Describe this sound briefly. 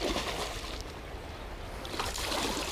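Steady rush of high water running through a dam.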